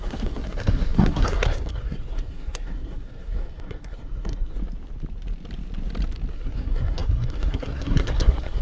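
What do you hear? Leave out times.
Wind rumbling on the microphone over the rumble and crackle of mountain-bike tyres on a rough, stony trail. There are bursts of rattling and clattering a few times.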